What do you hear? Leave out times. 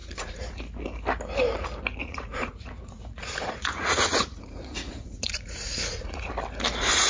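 Slurping and chewing of spicy instant ramen noodles, in irregular bursts with short pauses between mouthfuls.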